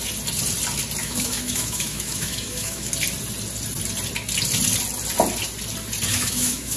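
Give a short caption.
Kitchen tap running into a stainless steel sink as plastic refrigerator door shelves are scrubbed and rinsed under it, with a few sharp knocks of the plastic bumping the sink.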